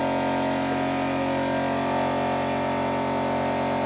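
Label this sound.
hum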